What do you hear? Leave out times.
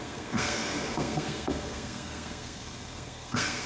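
Light clicks and knocks of small plastic food-container lids being handled and opened.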